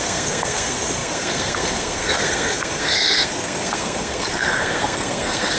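Outdoor ambience: a steady high-pitched insect drone over a noisy background, with scattered faint clicks and one brief louder burst about three seconds in.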